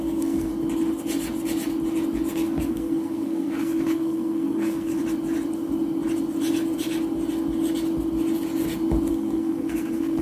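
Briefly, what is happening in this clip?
Pen writing on paper on a clipboard: many short scratching strokes, over a steady low hum.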